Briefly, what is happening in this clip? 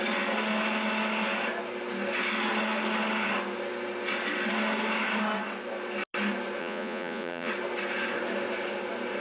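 Wood lathe running with a steady motor hum while a gouge cuts a spinning wooden spindle, turning a taper.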